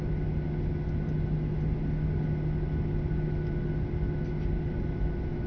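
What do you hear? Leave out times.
Jet airliner's engines and cabin noise heard from inside the cabin while taxiing: a steady low rumble with several steady hums, not rising or falling.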